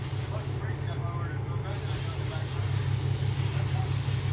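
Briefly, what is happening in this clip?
A steady low hum, like a motor or engine running.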